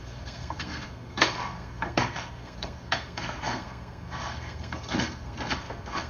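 A shopping bag rustling and crinkling in short, irregular bursts as a cat paws and tugs at it.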